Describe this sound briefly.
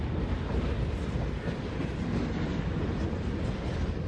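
Freight train of empty centerbeam flatcars rolling past, a steady noise of steel wheels running on the rails.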